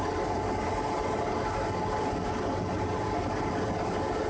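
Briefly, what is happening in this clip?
Cessna 172's piston engine and propeller running at a steady, even drone on final approach, heard from inside the cockpit.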